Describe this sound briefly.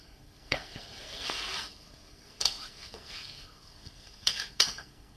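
Hex key turning a socket-head screw into a small wooden disc clamped in a metal vise: irregular light clicks and short scrapes as the key is worked and repositioned.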